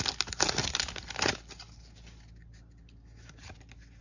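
Foil wrapper of a Magic: The Gathering booster pack torn open and crinkled by hand: a crackly tearing for about a second and a half, then only faint rustles.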